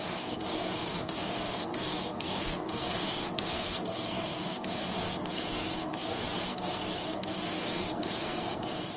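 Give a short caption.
Airbrush spraying paint in short bursts: a hiss that cuts off and restarts many times as the trigger is let go and pulled again.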